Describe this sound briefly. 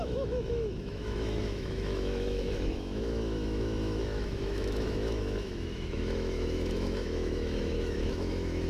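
Honda CRF250L's single-cylinder four-stroke engine running under way on a dirt track, its pitch wavering up and down with the throttle.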